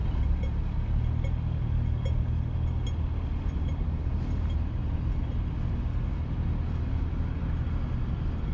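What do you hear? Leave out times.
Road traffic running steadily as a low rumble.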